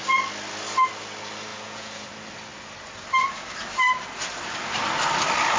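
A coach bus engine running steadily at low revs, with four short high beeps in two pairs. Near the end the engine noise swells as the bus pulls away.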